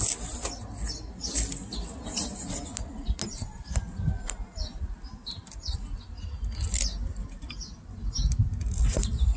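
Hands working at a motorcycle's carburetor linkage: scattered sharp clicks and small scrapes, with many short, faint, high squeaks and a low rumble underneath.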